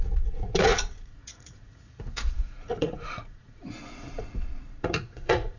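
Hands fumbling a small screwdriver and screws against the plastic housing of a hot air desoldering station and its gun cradle, trying screws that don't seem to fit the holes. A sharp click about half a second in, then scattered lighter clicks and knocks.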